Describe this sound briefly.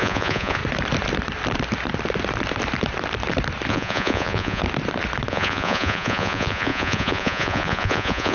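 Steady rain, a dense patter of raindrops.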